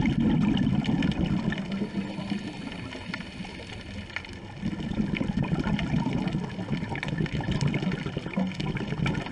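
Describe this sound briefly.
Scuba diver breathing through a regulator underwater.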